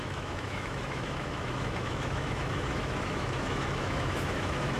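A Peterbilt street semi's diesel engine running loud and steady, with the truck nearly stopped at the end of a pull.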